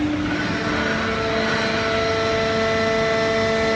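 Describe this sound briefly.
Fully automatic horizontal hydraulic baler and its feed conveyor running: a steady mechanical din.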